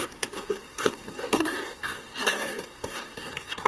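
Light, irregular clicks and taps of small wooden parts: a miniature obeche strip-wood workbench frame knocking and rubbing against the wooden walls of a dollhouse shed as it is eased out of a tight fit.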